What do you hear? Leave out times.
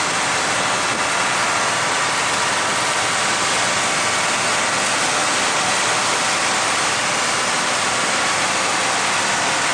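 Slow boat's engine running steadily, under a constant rush of water foaming along the hull and wind on the microphone.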